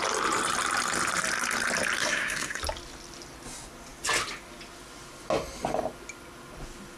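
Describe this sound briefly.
Cold water poured from a measuring jug into a ceramic mug.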